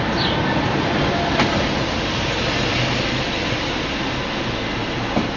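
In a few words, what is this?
vehicle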